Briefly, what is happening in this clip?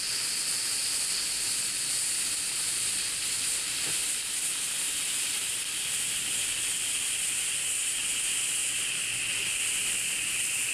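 Three ice fountains (indoor spark fountains) hissing as they burn.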